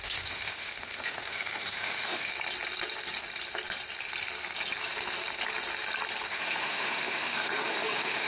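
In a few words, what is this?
frying oil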